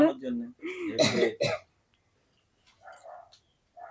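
A woman's talking trails off, then comes a single loud throat-clearing cough about a second in, followed by quiet.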